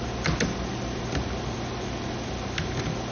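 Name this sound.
computer keyboard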